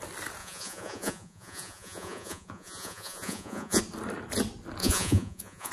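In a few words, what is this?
slime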